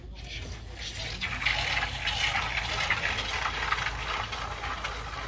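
Cow's milk squirted by hand from the udder into a cup for pajaretes, a hissing liquid stream that starts about a second in.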